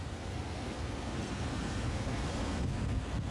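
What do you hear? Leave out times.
Gale-force wind of around 45–50 knots buffeting the microphone, over the rush of breaking surf, getting louder as it goes.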